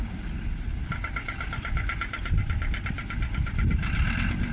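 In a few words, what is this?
pile driver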